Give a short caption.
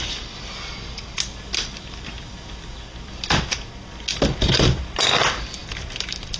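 Cordless DeWalt impact driver hammering bolts loose in short bursts, several in quick groups of two or three, unbolting the through-shaft seal plate on an ATV engine case. Small clicks and taps of tools and bolts being handled come between the bursts.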